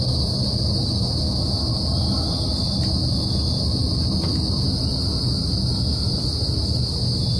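Steady low droning hum of industrial production machinery, with an unbroken high-pitched hiss over it.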